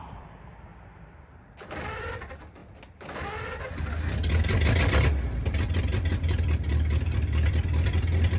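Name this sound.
truck engine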